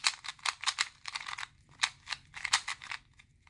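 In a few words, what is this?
puzzle cube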